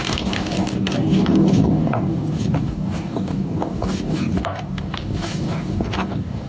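Wooden rolling pin rolling out momo dough wrappers on a plastic cutting board, with scattered clicks and knocks as the pin and hands bump the board, over a steady low hum.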